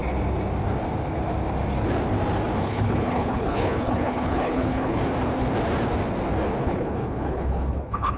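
Sport motorcycle riding at a steady pace: a constant engine drone under heavy wind rush on the microphone. A few short high-pitched chirps come in near the end.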